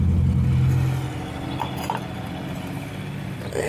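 A motor vehicle engine's low, steady hum fading away over the first second or so, followed by two light clicks about two seconds in.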